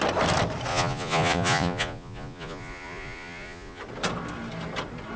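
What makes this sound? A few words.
VCR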